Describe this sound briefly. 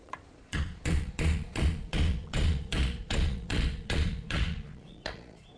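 Hammer striking a tool set against the edge of the leaking rear differential pinion seal on a Dodge Sprinter to drive it out of the housing. A couple of light taps come first.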